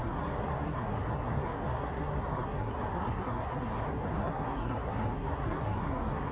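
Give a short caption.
Cessna 172 in level flight: its engine and propeller running steadily under loud rushing airflow, heard by a camera mounted outside the aircraft, with no change in pitch or level.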